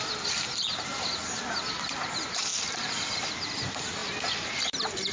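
A hen clucking quietly, with short high bird chirps scattered through.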